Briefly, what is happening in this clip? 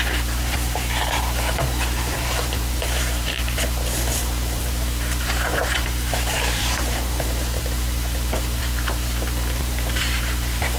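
Heavy glossy pages of a large photobook being handled and turned: paper rustling and sliding in short bursts.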